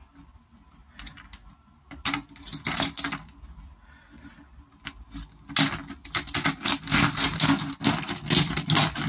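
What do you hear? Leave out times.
Steel split ring, inline single hook and split-ring pliers clicking and clinking as the hook is worked onto the split ring at the tail of a stickbait lure. The clicking comes in several spells of rapid clicks.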